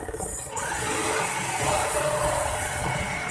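Electric jigsaw cutting an MDF board, its blade running steadily through the sheet. The sound drops briefly near the start and picks up sharply again about half a second in.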